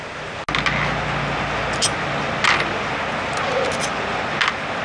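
Small steel screws dropped one at a time into a metal parts tray: a few sharp clinks about a second apart, the last the loudest.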